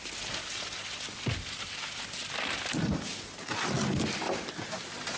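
Scuffling and bumping of people moving about in a cramped wooden shed: a sharp knock about a second in, then two louder bouts of scraping and shuffling around two and a half and three and a half seconds in.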